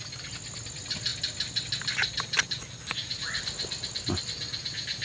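Dusk chorus of swamp insects: rapid, even pulsed chirping with a steady high-pitched whine behind it. A couple of sharp clicks come about halfway through, and a short low sound near the end.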